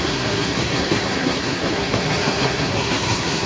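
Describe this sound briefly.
Freight cars of a long mixed train (boxcars and tank cars) rolling past close by: a steady loud rumble and clatter of steel wheels on the rails.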